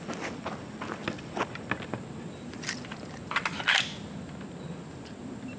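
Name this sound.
pistol shot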